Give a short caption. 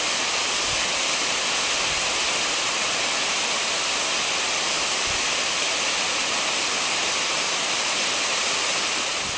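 Tall, narrow waterfall pouring down a rock face: a steady, even rush of falling water, strongest in its hissing upper range.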